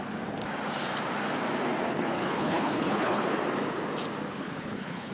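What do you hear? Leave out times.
Outdoor roadside ambience.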